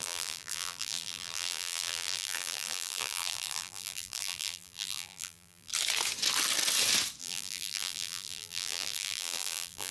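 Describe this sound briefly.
Paper fast-food packaging being handled: a small paper food bag and a paper liner sheet crinkle and rustle in irregular bursts.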